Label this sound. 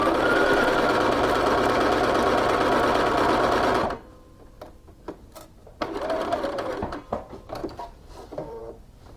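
sewing machine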